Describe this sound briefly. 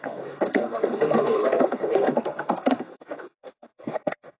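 Computer keyboard typing.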